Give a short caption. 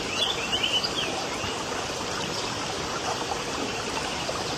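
Water from a stone-column garden fountain steadily trickling and splashing onto pebbles.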